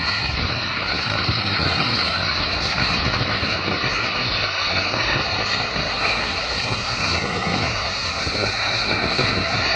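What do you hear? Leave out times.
QLN1004 farm tractor's diesel engine running steadily at work, growing slightly louder over the stretch.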